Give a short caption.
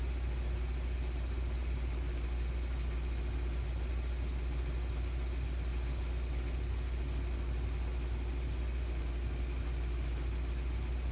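Toyota 5-valve 4A-G four-cylinder engine idling steadily at operating temperature.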